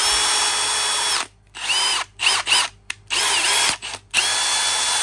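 Milwaukee M18 FUEL 2804 brushless hammer drill/driver run on the trigger in several pulls: a run of about a second and a half, three quick blips, a shorter run, then a long steady run from a bit past four seconds. The motor whine rises as each pull spins it up and falls as it winds down.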